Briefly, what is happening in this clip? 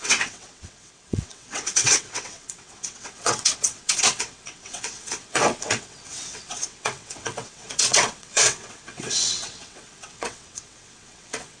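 Irregular clicks, taps and rustles of cables and plastic connectors being handled inside an HP ProLiant Gen8 MicroServer's sheet-metal chassis, with a few sharper knocks against the metal.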